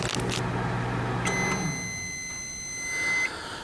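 Admiral microwave oven running with a low hum, then a single long beep of about two seconds as it shuts off, signalling that the one-minute heating cycle is finished.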